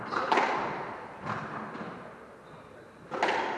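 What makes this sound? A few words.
squash ball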